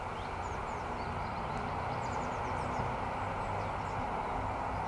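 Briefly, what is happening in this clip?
Outdoor field ambience: a steady, even hush with faint, scattered high bird chirps.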